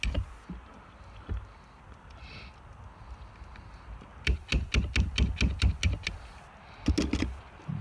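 Light hammer taps on a small pin used as a punch, driving the lock cylinder's retaining pin out of a VW T4 door handle. There are a few taps at the start, then a quick run of about ten even taps at roughly five a second around the middle, and a couple of sharper knocks near the end.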